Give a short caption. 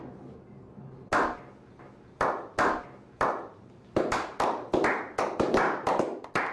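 A small group's slow clap.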